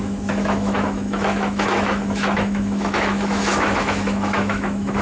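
Brown paper bag being handled and folded shut, crinkling in short, irregular rustles over a steady low hum.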